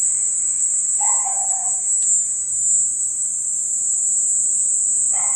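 Crickets chirping as one continuous, steady high-pitched trill.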